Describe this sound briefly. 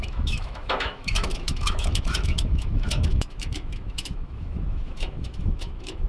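Ratchet tie-down strap being cranked tight.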